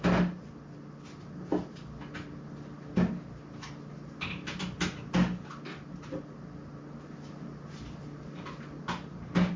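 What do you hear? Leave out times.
Scattered short knocks and clicks at uneven intervals.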